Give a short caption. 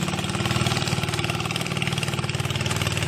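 Small engine of a Merry Tiller converted into a garden tractor, running steadily, its pitch rising and falling a little.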